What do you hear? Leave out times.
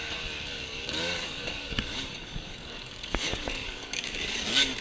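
Off-road dirt bike engine revving up and down again and again as it is ridden hard, with occasional sharp knocks.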